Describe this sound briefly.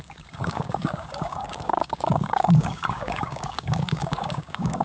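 A snorkeler breathing heavily through a snorkel while swimming over a reef, heard muffled through water with gurgling.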